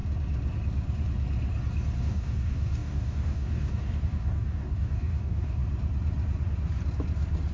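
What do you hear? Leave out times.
Steady low in-cabin drone of a Volkswagen Type 3's air-cooled flat-four engine and tyres on wet pavement while cruising slowly.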